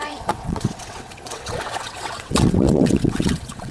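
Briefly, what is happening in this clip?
Hands splashing and sloshing in shallow muddy paddy water while groping for fish.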